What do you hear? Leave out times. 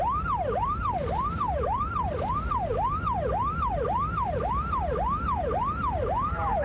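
Police car siren on yelp.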